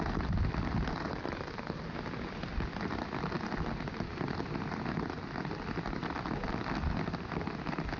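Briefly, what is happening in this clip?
Steady rain pattering on an umbrella overhead, a dense crackle of drops.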